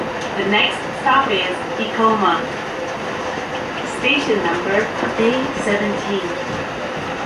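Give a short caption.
Kintetsu electric commuter train running along the track, heard from inside the leading car, with steady running noise and wheel-on-rail clatter; voices come and go over it.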